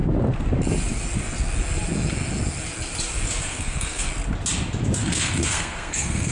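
Bicycle ride heard from a chest-mounted phone: a steady low rumble of the ride, with a run of clicking and rattling about four and a half seconds in.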